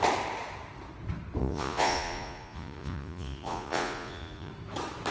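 Squash rally: five sharp hits of the ball off rackets and the walls, every second or so, with brief high squeaks of shoes on the wooden court floor in between.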